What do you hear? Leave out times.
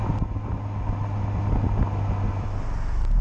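2020 MINI JCW Countryman's turbocharged four-cylinder and exhaust accelerating through the gears in sport mode with manual shifts, kept under 4,500 rpm.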